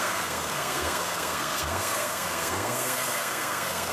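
Skoda Superb's 2.0 TSI turbocharged four-cylinder petrol engine running with the bonnet open and being revved, its pitch rising and falling a few times.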